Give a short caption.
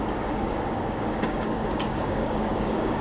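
Diesel locomotive hauling a train, its engine running with a steady low hum that grows slowly louder as it approaches.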